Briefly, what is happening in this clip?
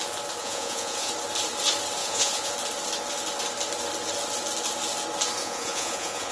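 Kitchen knife clicking against a steel plate while a chilli is sliced.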